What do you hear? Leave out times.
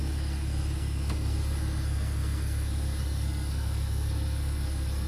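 Mercedes-Benz W203 C230's engine idling steadily, heard from underneath the car beside the newly fitted fuel filter, with a couple of faint clicks.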